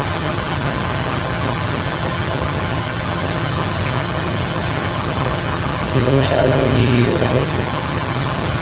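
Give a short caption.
A steady low electric motor hum, as of a kitchen appliance.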